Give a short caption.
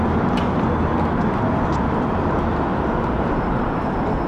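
Road traffic on a city street: a steady wash of passing vehicles.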